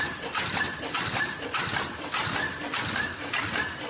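A regular rhythmic clatter, repeating just under twice a second.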